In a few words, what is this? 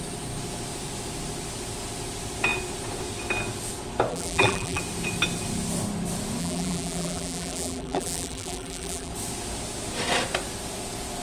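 metal tools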